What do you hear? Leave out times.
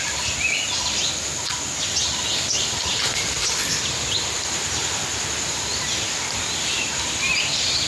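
Outdoor ambience: small birds chirping in quick runs of short, high, falling notes, over a steady high-pitched drone.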